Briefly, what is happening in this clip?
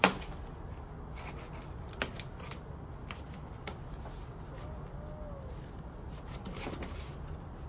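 A cardboard box being opened by gloved hands: paper masking tape peeled from the top and the flaps pulled back, with a few sharp taps and clicks.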